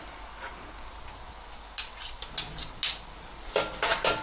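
A metal spoon clinking and scraping against a metal kadai as ghee is stirred into sugar syrup. There are a few scattered clicks about halfway through, then busier scraping and clinking near the end.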